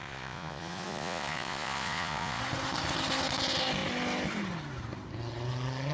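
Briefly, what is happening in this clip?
A white Audi saloon's engine revving hard as it drifts sideways through snow.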